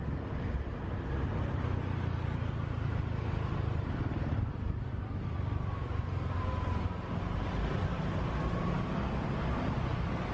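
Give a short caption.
Motorbike taxi running steadily at riding speed through street traffic, heard from the moving bike with road noise, a baht bus pickup close ahead.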